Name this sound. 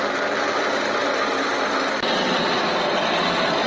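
wood lathe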